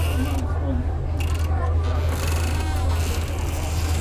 sea room, Novigrad, Croatia - moody tales
built in closet, open windows
13 July